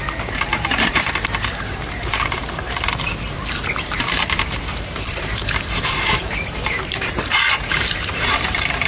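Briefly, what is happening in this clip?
Wet eating sounds in short irregular bursts: fingers mixing rice and chicken curry on a steel plate, and chewing.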